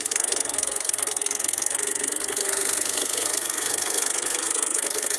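Rail sleeper-laying gantry machine running: a loud, rough mechanical rattle that starts abruptly and cuts off about six seconds later.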